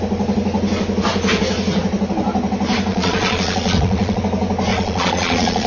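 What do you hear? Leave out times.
Snack-factory machinery running with a steady motor hum and a fast, even pulse. Scattered short clicks and rustles sit on top of it.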